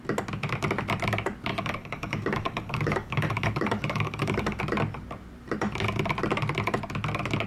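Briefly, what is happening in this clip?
Fast, continuous typing on a Rama Works Kara 60% mechanical keyboard with Alpaca V2 linear switches, SA-profile keycaps and a polycarbonate plate, a creamy-sounding keyboard.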